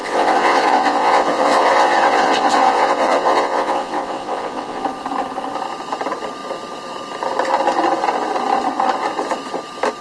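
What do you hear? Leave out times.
A ball rolling and rattling around the plastic ring track of a cat toy as a kitten bats it, in three bouts.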